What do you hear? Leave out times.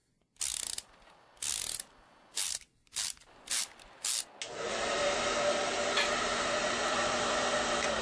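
Hand tools working on a small garden-tractor engine: a string of short ratcheting strokes.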